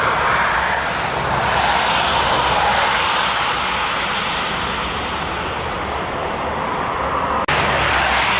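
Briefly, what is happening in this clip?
Jet airliner engines running loud at close range on the runway, a steady roar that swells and fades.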